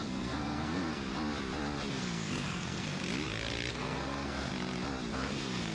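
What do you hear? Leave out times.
Motocross bike engine heard from the rider's helmet camera, repeatedly revving up and dropping back as it is ridden around the dirt track, with rushing wind noise.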